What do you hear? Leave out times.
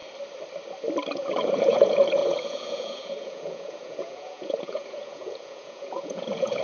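A scuba diver breathing through a regulator underwater: a hiss on each inhale.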